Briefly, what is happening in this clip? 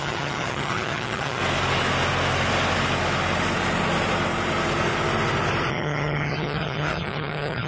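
Tractor engine running steadily.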